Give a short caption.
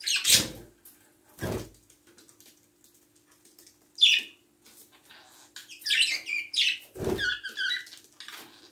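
Small pet parrots chirping and chattering in short, irregular high calls.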